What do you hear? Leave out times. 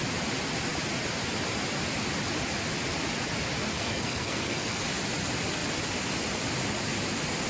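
Rain-swollen mountain river rushing in flood over rocks and a low stone weir: a steady, even roar of water that does not change.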